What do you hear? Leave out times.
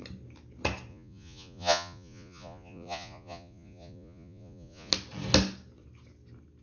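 A person crunching and chewing peanuts with the mouth closed.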